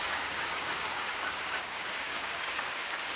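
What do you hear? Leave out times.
Crowd applauding in a hockey arena.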